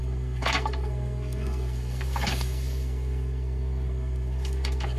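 Bobcat E20 mini excavator's diesel engine running steadily under work, with sharp metallic clanks from the bucket and arm about a second in, again about two and a half seconds in, and near the end as it digs into the leaf pile.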